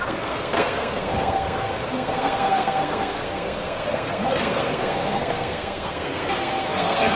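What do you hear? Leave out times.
Several 1/12-scale GT12 electric RC race cars running on a carpet track in a reverberant hall. Their electric motors whine high, rising and falling as they accelerate and brake, with a recurring steady tone and occasional sharp clicks.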